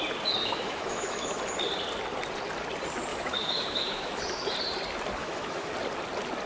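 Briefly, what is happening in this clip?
A stream flowing steadily, with songbirds singing short phrases now and then above it.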